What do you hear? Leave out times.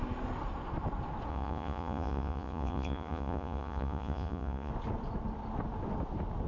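Steady rush and rumble of wind on the microphone while riding an electric bike, mixed with road and traffic noise.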